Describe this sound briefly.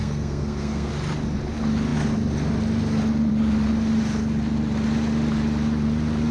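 Sea-Doo Fish Pro 170 jet ski's engine running steadily under way at sea, with wind and rushing water over it.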